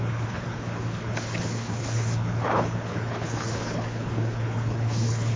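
Spray-paint can hissing in three bursts of about a second each, over a steady low hum, with one short louder sound a little before the middle.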